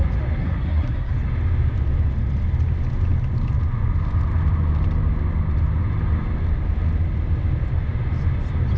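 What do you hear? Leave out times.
BMW 530d's straight-six turbodiesel engine working hard on a fast lap, heard from inside the cabin over road and wind noise. Its note holds steady for stretches and shifts in pitch several times.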